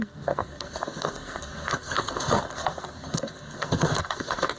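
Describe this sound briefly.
Glossy paper brochure being handled and its pages turned: irregular crinkles and rustles of the paper.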